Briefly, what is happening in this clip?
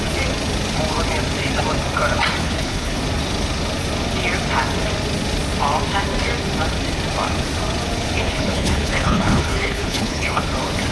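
Steady low rumble at the ferry dock.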